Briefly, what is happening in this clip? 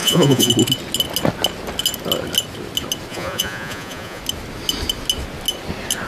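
Metal tags on a German Shepherd's collar and harness jingling in quick, irregular clinks as the dog moves about and is handled, with a few short whines from the dog.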